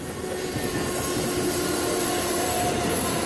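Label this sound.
train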